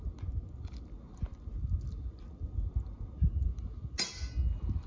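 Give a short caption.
A fork cutting through a stuffed cabbage roll and scraping on a plate.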